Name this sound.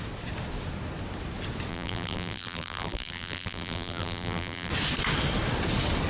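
handling noise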